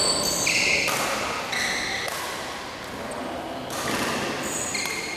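Players' shoes squeaking on a badminton court: many short, high squeaks in quick succession, with a sharp hit near the end.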